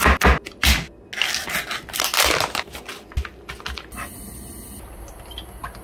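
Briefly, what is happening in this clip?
A knife saws through a crusty baguette in a quick run of crackling strokes.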